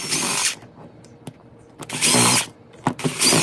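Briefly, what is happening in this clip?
DeWalt 20V cordless driver spinning a hex bit in short runs, about five of them, to back out the cylinder head screws of a Traxxas TRX 2.5 nitro engine.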